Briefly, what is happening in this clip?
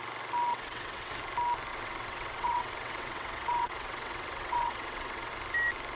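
Film-leader countdown beeps.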